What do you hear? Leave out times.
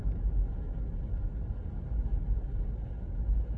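Low, steady rumble of a car driving, with road and wind noise.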